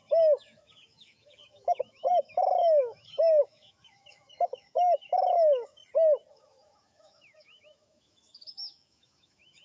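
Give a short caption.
Spotted dove cooing.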